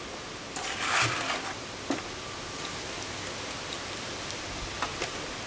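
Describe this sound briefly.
Trowel work with mortar on cascade stones.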